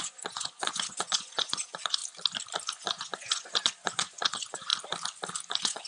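Footsteps crunching on gravel, a quick irregular run of crunches.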